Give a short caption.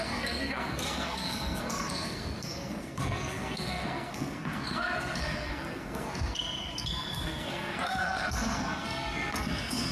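Youth basketball game in an echoing gym: a basketball bouncing on the hardwood court and short sneaker squeaks. Players and spectators call out throughout.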